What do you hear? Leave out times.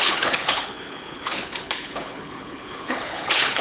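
DNP DS620 dye-sublimation photo printer printing its test prints after ribbon and paper are loaded.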